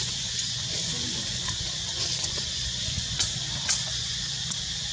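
Forest ambience: a steady high-pitched hiss with a low hum underneath, and a few sharp clicks about three and a half, four and nearly five seconds in.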